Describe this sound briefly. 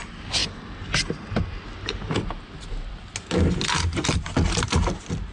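Clicks, knocks and rattling of plastic and metal parts being handled under a pickup's steering column while the ignition switch is worked loose.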